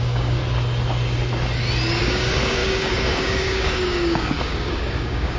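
A car passing on a residential street: tyre noise and a whine swell and fade over about three seconds. A steady low hum sits underneath.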